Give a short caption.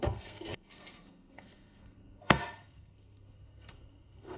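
Kitchen handling sounds as chicken is seasoned in a stainless steel mixing bowl: occasional sharp clinks and knocks.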